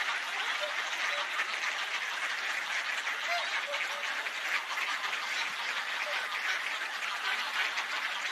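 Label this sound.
swans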